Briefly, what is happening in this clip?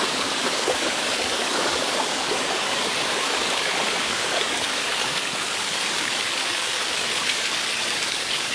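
Steady rush and splash of water in a tank crowded with hybrid magur catfish fingerlings, churned by the feeding fish and by water spraying in from a pipe.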